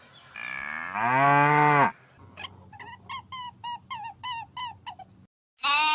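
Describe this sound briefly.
A string of separate farm-animal calls cut one after another.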